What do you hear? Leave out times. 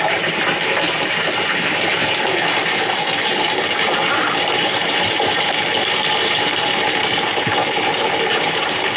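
Steady rush of running water, like a tap or hose left running.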